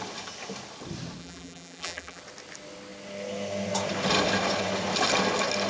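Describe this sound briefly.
Front-loading washing machine on a wash tumble, drum motor humming while a soaked plush toy and water slosh and drop inside the turning drum.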